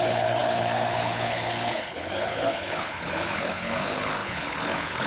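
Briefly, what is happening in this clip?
Gas-powered backpack leaf blower running at high throttle. Its engine speed dips and climbs back up about half a dozen times as the throttle is eased and reopened.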